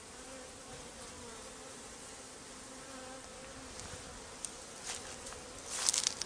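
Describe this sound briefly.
Honeybees buzzing as they fly around their hives on the last autumn cleansing flight before winter, a steady wavering hum.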